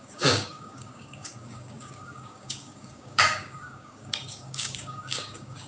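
Close-up eating sounds of a man eating rice and grilled fish by hand: wet mouth smacks and chewing, with two louder smacks about a half and three and a half seconds in and a few softer clicks near the end. A faint low hum runs underneath.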